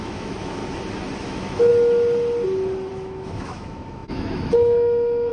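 R62A subway car door chime sounding twice, a two-note descending ding-dong about one and a half seconds in and again about four and a half seconds in, over steady train and station rumble. The chime signals that the doors are about to close.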